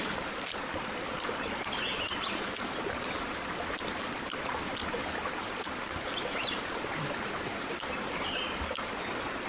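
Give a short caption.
Close-up eating of fried chicken.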